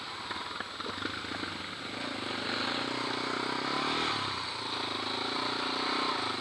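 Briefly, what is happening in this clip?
Sport quad (ATV) engine running faintly under a rider, its pitch rising and falling as the throttle is worked over bumpy ground.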